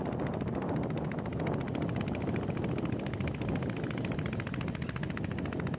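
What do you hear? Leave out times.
Small river boat's engine running steadily at close range, a loud, rapid, even chugging with water and wind noise mixed in.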